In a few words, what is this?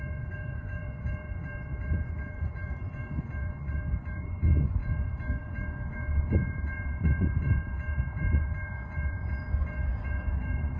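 train horn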